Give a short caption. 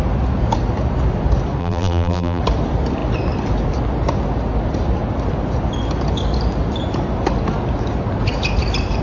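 Tennis balls struck by rackets and bouncing on an outdoor hard court: a scattering of sharp pops over a steady background hum.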